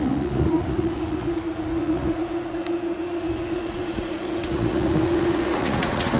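Level crossing barrier power unit humming as the barrier booms rise: a click, a brief dip in pitch, then a steady drone that stops about five and a half seconds in as the barriers come fully up.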